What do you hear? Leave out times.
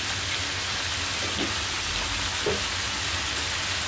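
Chicken pieces and sliced onions sizzling steadily in a granite-coated wok.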